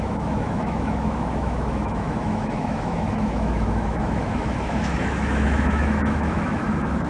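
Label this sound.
background hum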